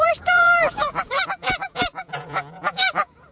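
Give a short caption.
Canada geese honking at close range.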